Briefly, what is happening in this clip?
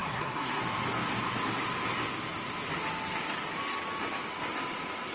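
Locomotive-hauled passenger train running past with a steady rumble and wheel clatter.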